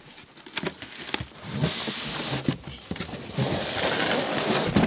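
White foam packing scraping and rubbing against the cardboard box as a boxed Mac Pro tower is worked up and out of it, with knocks against the box sides. There are two longer stretches of scraping, in the middle and near the end, then a sharp knock.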